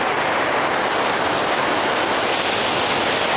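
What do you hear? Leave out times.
Waterfall pouring into its plunge pool: a loud, steady rush of falling water.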